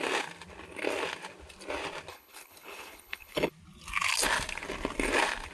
Eating Chips MUS 152
chips, crunch, eating, bite, munch, snack, mus152, food, eating-chips